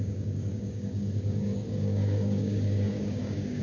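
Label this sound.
vehicle engine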